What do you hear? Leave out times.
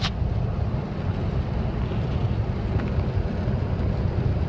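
Steady road noise inside a moving car: a low rumble of engine and tyres on wet pavement.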